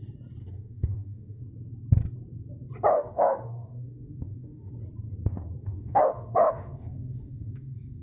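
Dog barking: two quick barks, then two more about three seconds later.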